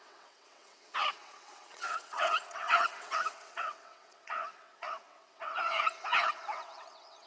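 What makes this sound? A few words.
dog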